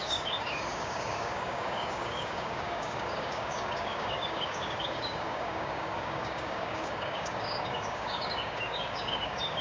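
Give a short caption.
Steady hum of road traffic, with birds chirping and singing over it throughout.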